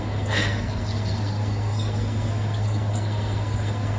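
Outdoor garden ambience: a steady low hum with faint, short bird chirps scattered through it, and a brief rush of noise about half a second in.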